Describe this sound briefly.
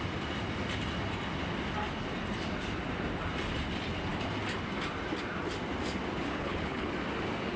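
Freight train wagons rolling past on the rails, wheels clattering and rumbling over the track.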